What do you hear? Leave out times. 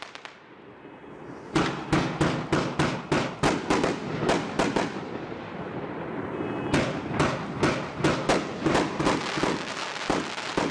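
Gemstone 'Here We Go' multi-shot firework cake firing.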